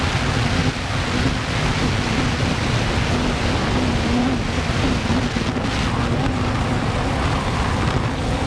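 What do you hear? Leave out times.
A 3DR Solo quadcopter's motors and propellers humming steadily in flight, heard from its onboard camera with heavy wind rumble on the microphone.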